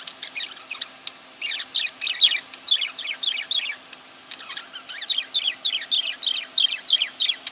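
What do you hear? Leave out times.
Budgie warbling.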